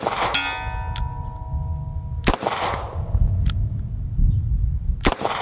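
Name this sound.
revolver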